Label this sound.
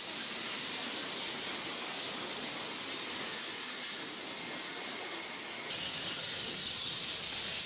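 spray gun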